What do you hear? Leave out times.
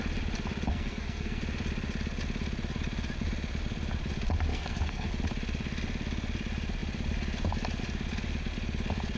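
Enduro motorcycle engine running at a steady, low pace, with a few sharp knocks.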